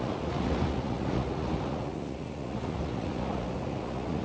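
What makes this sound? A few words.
rushing noise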